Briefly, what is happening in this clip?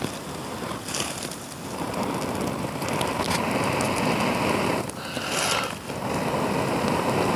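A person blowing long, steady breaths into a smouldering birch-bark and char-cloth tinder bundle to coax a flint-and-steel ember into flame.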